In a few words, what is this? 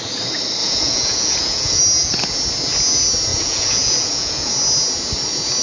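cicada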